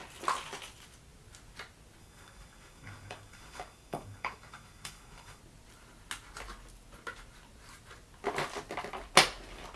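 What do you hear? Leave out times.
Cordless Dyson stick vacuum switched off.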